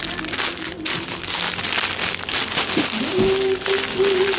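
Packaging and clothes crinkling and rustling as they are handled while a parcel is unpacked. A steady held tone sounds for about a second and a half near the end.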